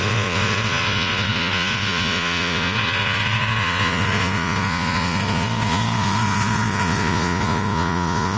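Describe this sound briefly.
Small two-stroke chainsaw-type gasoline engine of a radio-controlled powerboat running at steady high revs.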